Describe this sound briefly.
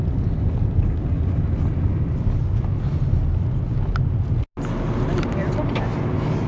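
Steady low road and engine noise heard from inside a moving car.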